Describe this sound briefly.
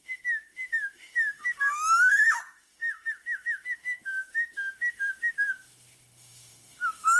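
Black-naped oriole (kepodang) calling.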